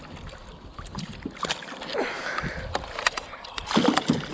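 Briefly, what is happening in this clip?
Water splashing and sloshing beside a plastic kayak as a hooked bass thrashes at the surface, with many small knocks and clicks of gear against the hull.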